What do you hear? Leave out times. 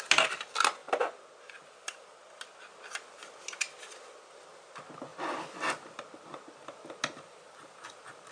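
Rigid clear plastic clamshell packaging crackling and clicking as it is handled and a mouse is pried out of it.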